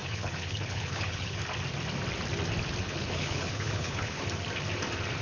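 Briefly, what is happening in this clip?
King shrimp deep-frying in hot oil.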